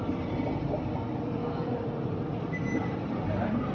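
Steady background din of a busy indoor queue area: a continuous low hum with an indistinct murmur of people.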